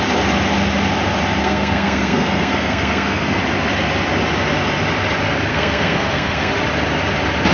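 Steady din of engines and traffic around a roadworks site, with a low engine hum that fades out about three and a half seconds in.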